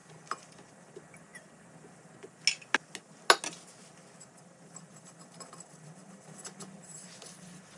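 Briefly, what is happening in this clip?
Cake-decorating handling sounds: a metal offset spatula scooping and spreading whipped cream on a sponge layer, with a few sharp taps and clicks against the glass bowl and cake board.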